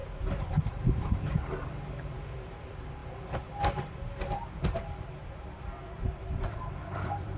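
Computer keyboard being typed on: key clicks in three short bursts with pauses between.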